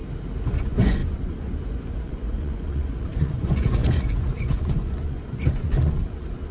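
Car on the move: a steady low road-and-engine rumble, with a few sharp knocks about a half, three and a half and five and a half seconds in.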